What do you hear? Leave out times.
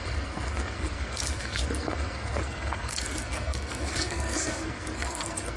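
Close-miked eating of bakso meatball soup: wet chewing of meatballs, beef tendon, beef fat and corn vermicelli, with sips of broth from a spoon and many small mouth clicks.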